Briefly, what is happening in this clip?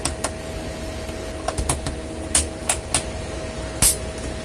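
Scattered sharp clicks and taps of a screwdriver and small screws on a laptop's plastic base cover as it is screwed back together.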